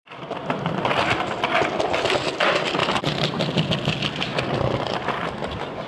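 Skateboard wheels rolling over hard paving, a loud, rough rumble broken by many quick clicks and knocks.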